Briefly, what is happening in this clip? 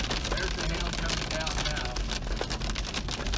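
Heavy rain and small hail drumming on a car's hood and roof, heard from inside the cabin as a dense, steady patter of many small hits over road noise.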